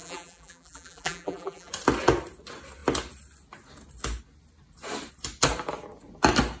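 Scissors snipping the ends off long allium stems: several crisp cuts spaced about a second apart, with rustling of the stems between them.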